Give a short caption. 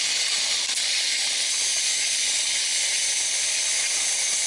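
Dry sticks and leaf litter rustling and snapping in short crackles as they are gathered up by hand, over a steady high hiss of forest background.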